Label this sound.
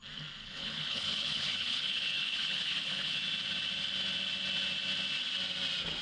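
cordless drill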